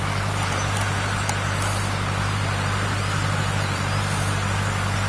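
Steady rushing of a fast-flowing river, with a constant low hum underneath.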